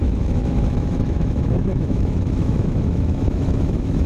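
Kawasaki Ninja 250R's parallel-twin engine running at a steady cruise, under heavy wind noise on the microphone.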